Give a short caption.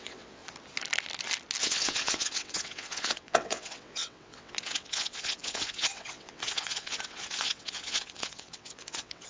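Foil trading-card packs being torn open and crinkled by hand, with the cards inside slid and riffled through; irregular rustling in spells, with a few single sharp clicks.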